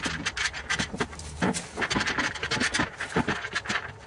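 Irregular scraping and clicking as metal running-board mounting brackets and their square-headed bolts are handled and lined up in the channel under the pickup's rocker panel.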